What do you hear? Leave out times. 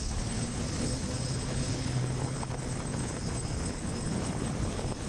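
Small multirotor drone's electric motors and propellers humming steadily in flight, heard from the drone's own on-board camera.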